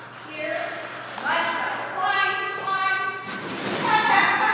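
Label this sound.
voice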